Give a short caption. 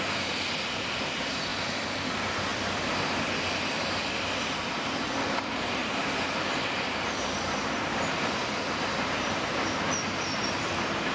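Caterpillar 385C hydraulic excavator's diesel engine running steadily while it digs, over a constant background of site and street noise.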